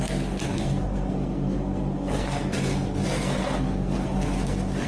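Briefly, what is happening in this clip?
Light kitchen handling noises, scattered soft clicks and rustles, over a steady low hum.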